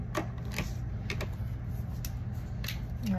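Light, scattered clicks and taps of hands handling a cash-budget binder and its plastic zip pouch on a desk, about half a dozen spread over a few seconds.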